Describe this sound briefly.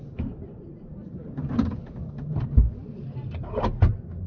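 Motorhome drawers and wooden cupboard doors being opened and closed: a string of clicks and knocks scattered through, over background chatter and a low hum.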